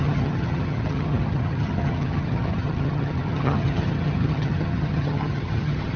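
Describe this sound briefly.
Steady low rumble of a cargo truck on the move, heard from inside its cab: engine and tyre noise on a rough road.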